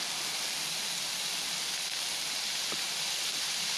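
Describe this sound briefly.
Sliced milk cap mushrooms hitting a hot oiled frying pan on a portable gas stove.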